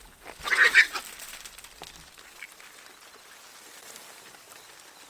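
Feral hog giving one loud, harsh squeal about half a second in, among the herd feeding at the feeder.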